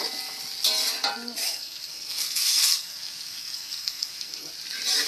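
Food sizzling in hot oil in a pan while it is stirred, the spatula scraping and clinking against the pan several times.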